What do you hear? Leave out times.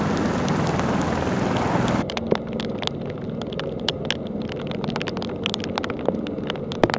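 Heavy rain on an airfield ramp.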